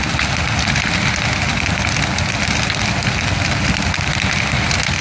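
Brush pile of dry branches and twigs burning, crackling with irregular sharp pops over a low steady rumble. A few louder pops come about three and a half to four and a half seconds in.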